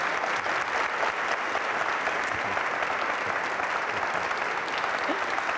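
A large audience applauding: many people clapping together in a steady, dense patter.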